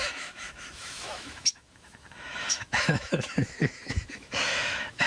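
Plastic toy robot being handled and set down on a rubber bench mat: a knock, then a few sharp clicks. Short falling low sounds follow, then a breathy hiss near the end.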